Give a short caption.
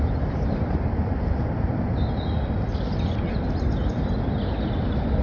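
Outdoor ambience.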